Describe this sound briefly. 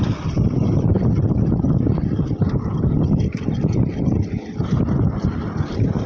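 Wind rumbling and buffeting on a handheld phone microphone while riding a mountain bike along a road.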